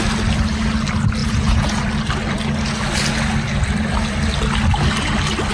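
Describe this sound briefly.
Small sea waves lapping and splashing gently against shoreline rocks, an irregular watery wash, over a steady low rumble.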